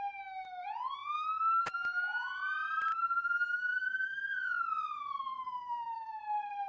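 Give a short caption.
Police siren wailing.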